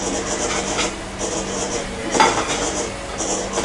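Electric meat slicer running with a steady hum, its blade shaving slices in a regular scratchy rhythm of about one stroke a second. A sharp knock comes a little over two seconds in.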